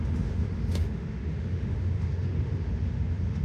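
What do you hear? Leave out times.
Hurricane wind and rain heard through a window pane: a steady low rumble of wind.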